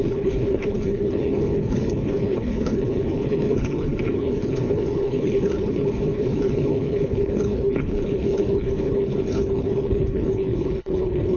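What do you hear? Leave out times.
Bicycle riding along a paved path: a steady rumble of wind on the camera and tyres on the pavement.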